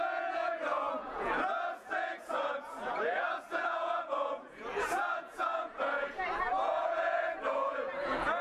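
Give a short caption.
A crowd of many voices singing and shouting together.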